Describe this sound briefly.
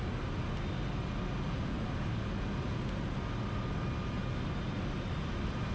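Steady ship engine-room machinery noise.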